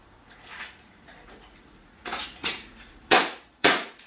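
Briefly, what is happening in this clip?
Knocks and clatter of a steel computer case being pulled at by hand on a concrete floor.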